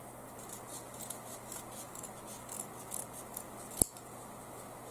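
Scissors snipping through folded fabric and a paper pattern in small, faint cuts, with a single sharp click about four seconds in.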